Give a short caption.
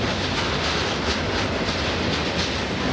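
Freight train tank wagons rolling past close by: steady loud noise of steel wheels on the rails.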